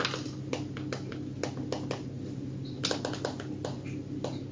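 A series of sharp, irregular clicks and taps, some coming in quick clusters, over a steady low hum.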